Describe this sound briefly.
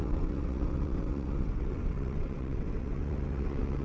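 Harley-Davidson Ultra Limited's Milwaukee-Eight 114 V-twin running at open throttle as the heavy touring bike accelerates up to speed. The engine is under hard load, and its note shifts in pitch a few times.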